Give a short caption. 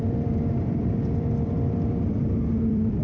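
Ferrari 430 Challenge's V8 engine heard from inside the cockpit at speed on track. The engine note climbs and drops repeatedly.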